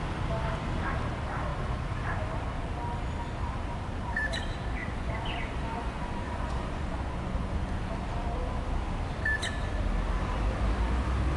Zhongshan Rd., Miaoli City - train runs through
The train runs through, Next to the tracks, Fireworks sound, Bird call
Zoom H2n MS+XY
Miaoli County, Taiwan, 22 March